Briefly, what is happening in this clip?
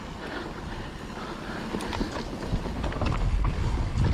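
Mountain bike rolling fast down a dirt forest singletrack: tyres on dirt, with scattered knocks and rattles from the bike over roots and bumps.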